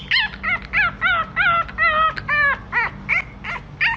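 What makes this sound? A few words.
puppy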